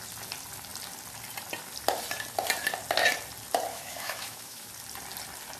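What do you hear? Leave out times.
Ground onion and ginger-garlic masala paste frying in hot oil in a kadai: a steady sizzle with scattered sharp pops and crackles coming in little clusters. The raw paste is being fried until its raw smell cooks off.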